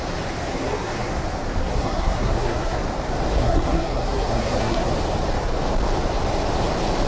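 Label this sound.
wind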